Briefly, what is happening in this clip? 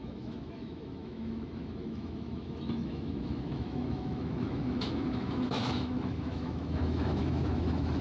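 Diesel shunting locomotive moving slowly past, pushing a brake van, its engine running and growing louder as the loco draws level.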